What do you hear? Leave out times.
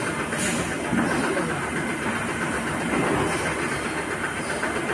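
Steady, loud machinery noise from a vacuum brazing line loaded with racks of stainless steel vacuum flasks.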